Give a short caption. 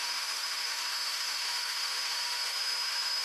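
Slitting saw on a milling machine cutting a slot through a steel bar: a steady, high-pitched whine of the cut.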